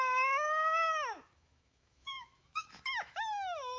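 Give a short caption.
Husky puppy howling.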